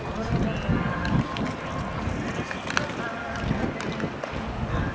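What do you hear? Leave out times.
Background chatter of spectators' voices, with sharp pops at irregular intervals, several in all, from baseballs smacking into leather gloves as players play catch.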